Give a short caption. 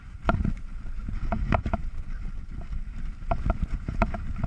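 Downhill mountain bike ridden fast over a rough dirt track, heard from a chest-mounted camera: a steady low wind rumble on the microphone with frequent knocks and rattles as the bike hits bumps.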